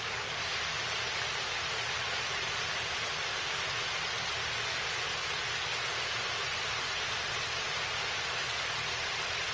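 Shallow river water flowing over a flat rock bed, heard as a steady, even wash of noise.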